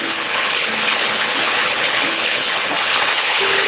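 Vegetable sauce with green peppers sizzling in a hot pan as it is stir-fried: a steady, even hiss.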